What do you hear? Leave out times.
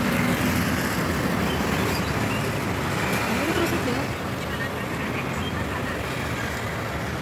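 Car cabin noise while driving slowly: a steady low engine and road rumble heard from inside the car.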